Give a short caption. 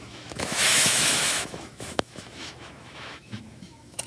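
Plastic toy train engine and flatbed wagon rattling along plastic toy track in several separate bursts of dense clicking, with quieter stretches between.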